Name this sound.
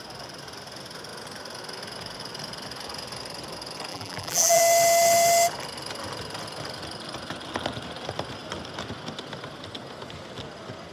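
steam whistle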